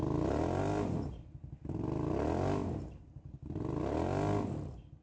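Quad (ATV) engine revved hard three times, each rev climbing and then falling back in pitch, with a throbbing idle between. The quad is fighting for grip on a steep muddy climb while being pushed.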